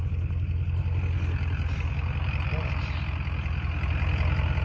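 Mud truck's engine idling steadily, a low even running sound throughout.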